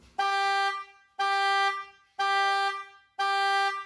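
Chevrolet Spark's car horn honking in a steady, evenly timed series, about one honk a second, four in a row, each the same pitch and length: the regular pulse of the car's alarm or panic signal.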